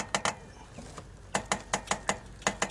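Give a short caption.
Two adjustable steel wrenches working the brass coupling of a refrigerant line set as it is tightened.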